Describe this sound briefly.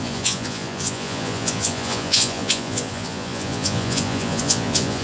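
Rain falling.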